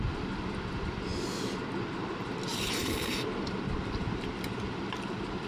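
Steady low background rumble, with a short loud hiss about two and a half seconds in, a fainter one shortly before it, and a few faint clicks.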